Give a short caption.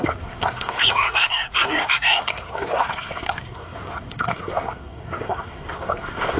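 Shallow water sloshing and splashing as a toy orca is dipped and moved through it.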